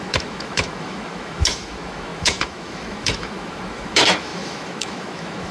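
Sharp metal clinks and taps from hand tools on a riding-lawnmower transmission as it is put back together, about eight at uneven intervals, one a little longer about three and a half seconds in.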